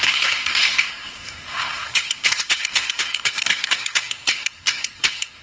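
Paintball marker firing a rapid string of sharp shots, about six a second, starting about two seconds in and pausing just before the end.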